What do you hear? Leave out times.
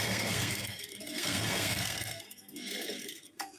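Sewing machine stitching a handbag seam in three short runs, stopping and starting, with a shorter run after.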